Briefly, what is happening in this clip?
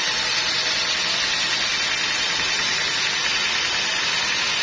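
Band sawmill running, its blade cutting lengthwise through a large block of timber: a steady, even saw noise with no breaks.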